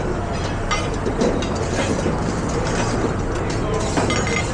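Busy commercial kitchen during service: a steady loud rush of noise from the extraction hood and cooking, with scattered clinks and knocks of pans and utensils.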